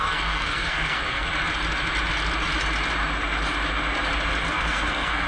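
Freight train of tank wagons and car-carrier wagons rolling past, its wheels running steadily on the rails.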